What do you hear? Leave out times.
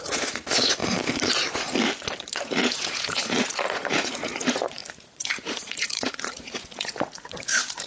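Close-miked chewing of spicy noodles with Hot Cheetos, a dense run of crisp crunches and wet mouth sounds.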